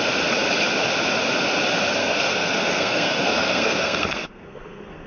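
Whitewater slide on the Beaver River, running high at about 400 cfs, giving a loud, steady rush of falling water. It cuts off abruptly about four seconds in, and a much quieter water sound takes over.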